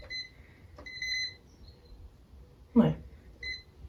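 Alarm system keypad beeping as keys are pressed: a short beep, a longer beep about a second in, and another short beep near the end.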